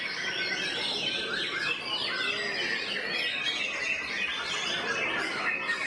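White-rumped shama singing a fast, unbroken run of varied whistles, trills and chattering phrases, the kind of mixed mimicry (isian) that contest murai batu are judged on.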